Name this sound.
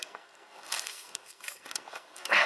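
breathing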